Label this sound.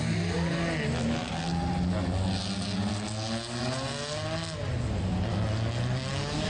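race car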